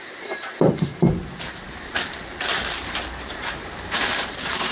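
Two sharp metal clunks about a second in as a motorcycle rear sprocket and its carrier are set down on a workbench, each with a short ring, then the rustle of parts being handled on a plastic bag, growing louder near the end.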